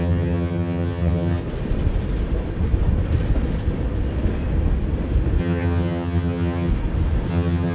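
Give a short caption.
Union Pacific manifest freight train rolling past, a steady rumble of wheels on rail.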